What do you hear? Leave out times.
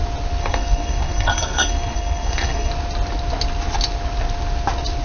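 Scattered light metal clicks and clinks of a wrench working on the engine's mounting hardware.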